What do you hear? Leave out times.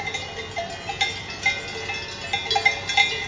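Swiss cowbells worn by a grazing herd of cows, clanking irregularly and overlapping as the animals move their heads while grazing.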